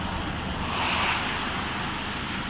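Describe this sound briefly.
Road traffic noise.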